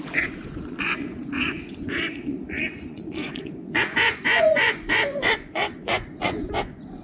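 Mallard hen-style quacking: scattered quacks at first, then a fast, even run of about ten louder quacks at roughly four a second that stops about six and a half seconds in.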